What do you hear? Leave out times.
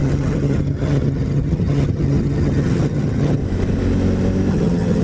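Suzuki V-Strom's V-twin engine running steadily at road speed, mixed with wind noise; the engine note shifts up and down a few times.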